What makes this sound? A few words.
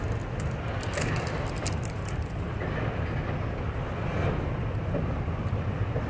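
train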